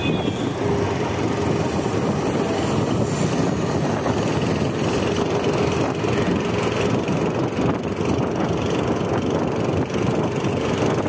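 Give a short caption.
Busy street traffic heard from a moving bicycle: a steady mix of motor noise from the CNG auto-rickshaws close ahead, with road and wind noise.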